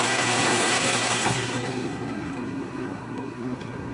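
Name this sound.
lathe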